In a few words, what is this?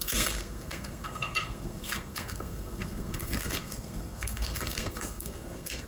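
plastic case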